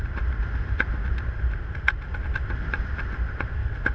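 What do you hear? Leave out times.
Wind buffeting the camera microphone of a skydiver flying under an open parachute canopy.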